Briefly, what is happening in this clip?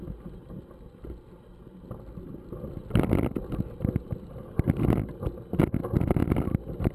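Mountain bike rolling over a loose gravel road: tyres crunching on stones and the handlebar-mounted camera jolting and rattling with every bump, in irregular knocks over a steady low rumble.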